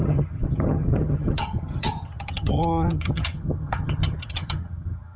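Torque wrench on wheel lug nuts: handling and ratcheting noise, then a run of about a dozen sharp metal clicks as the nuts are tightened to around 100 lb-ft.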